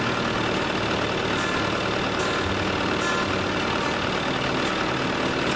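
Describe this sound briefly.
Backhoe loader engine running steadily.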